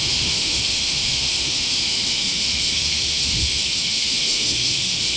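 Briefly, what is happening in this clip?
Steady high-pitched hiss with no breaks or pulses, over a faint low rumble of wind on the microphone.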